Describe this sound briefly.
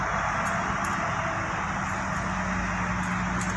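Heavy diesel earthmoving machines, motor scrapers and an articulated dump truck, running at a distance as a steady drone.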